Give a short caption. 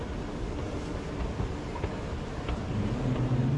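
Escalator running with a steady low mechanical rumble under the hubbub of a busy terminal hall, with a few faint clicks.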